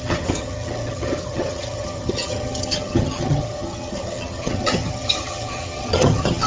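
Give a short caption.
Hands swishing and stirring crab pieces in water in an aluminium bowl, the shells rattling, with sharp knocks of the metal bowls against each other and the sink.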